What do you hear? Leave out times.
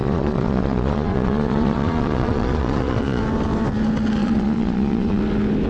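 Kawasaki Z900's inline-four engine pulling hard on a race track.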